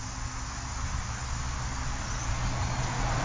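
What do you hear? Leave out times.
Insects chirring steadily at a high pitch outdoors, over a low, wavering rumble.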